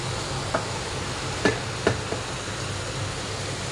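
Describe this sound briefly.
Dough balls deep-frying in hot oil: a steady sizzle over a low hum, with a few short, sharp knocks scattered through it.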